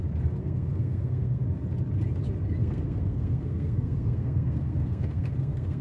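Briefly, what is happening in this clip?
Steady low engine and road rumble inside a moving motorhome's cab.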